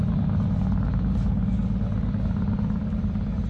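Steady low rumble of a vehicle engine idling.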